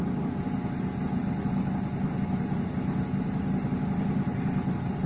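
Steady low mechanical hum of room ventilation, with a few faint steady higher tones and no change through the stretch.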